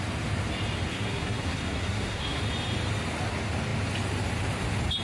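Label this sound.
traffic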